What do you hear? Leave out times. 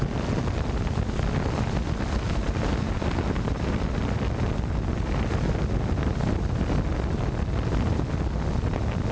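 DJI Flame Wheel multirotor drone's electric motors and propellers buzzing, heard through its onboard camera with wind rushing over the microphone.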